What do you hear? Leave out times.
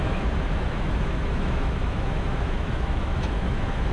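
Cab noise of a Mercedes-Benz Tourismo coach cruising at highway speed on a wet road: a steady, loud low rumble of engine and tyres with road hiss over it, unchanging throughout.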